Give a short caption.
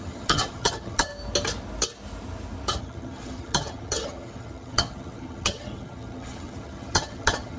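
Stir-frying in a wok: a metal utensil clanks and scrapes against the pan in quick, irregular strikes, some ringing briefly, over steady sizzling.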